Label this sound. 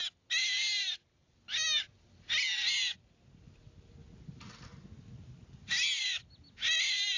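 myna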